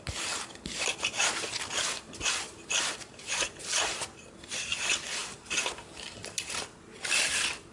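Sticky lint roller rolled back and forth over a sweatshirt, a tacky rasping crackle with each stroke, about two strokes a second.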